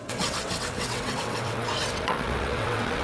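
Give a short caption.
Hands rubbing and scraping a flat clay slab, cut in a jigsaw-piece shape, against a board.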